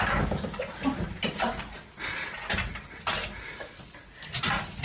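Irregular knocks and scuffs of a cat clambering on a four-poster bed's top rail, its claws and body bumping the frame, about eight knocks in five seconds, the strongest just after the start and a cluster near the end.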